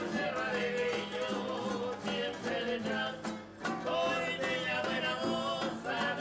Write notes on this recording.
La joya del pacífico interpretada por el trío Dilema, Mercado El Cardonal